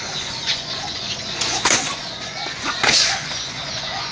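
Two sharp slapping impacts of Muay Thai sparring strikes landing on gloves, the first a little over one and a half seconds in and a louder one about a second later.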